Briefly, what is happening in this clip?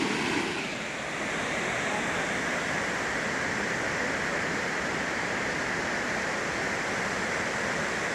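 Rain-swollen floodwater spilling over a low concrete weir and churning at its foot.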